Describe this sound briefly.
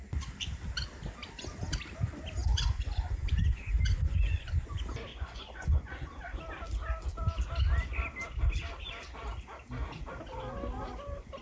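Chickens clucking on and off.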